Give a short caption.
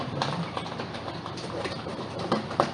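Plastic fish-shipping bag and scissors being handled, a scattered run of small rustles and clicks.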